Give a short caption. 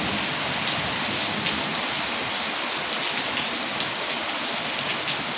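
Steady heavy rain falling, with many small ticks of drops striking hard surfaces close by.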